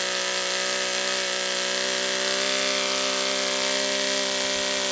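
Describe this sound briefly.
Pip model radial glow engine running, freshly fitted with new glow plugs.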